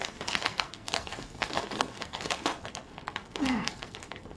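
Resealable plastic candy pouch crinkling and crackling in irregular bursts as it is pulled and twisted by hand, its stubborn zip seal refusing to tear open.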